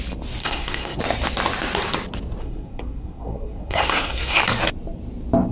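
Foil-lined Basilur tea pouch crinkling in two spells as hands handle it, with a soft knock near the end.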